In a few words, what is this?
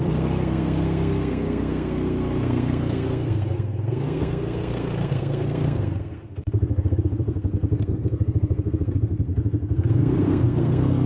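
ATV engine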